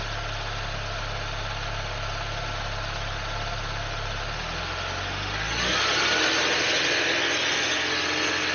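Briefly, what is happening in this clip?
Saab car engine idling.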